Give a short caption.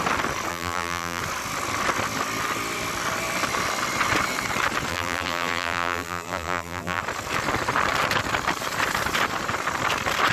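A KTM Duke motorcycle riding at road speed: steady wind rushing over the microphone, with the single-cylinder engine running underneath.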